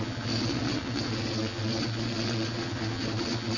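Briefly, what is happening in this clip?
Electric motors and propellers of a camera-carrying RC multirotor, heard through its onboard camera: a steady hum of several tones with a faint high whine above, unchanging while it hovers.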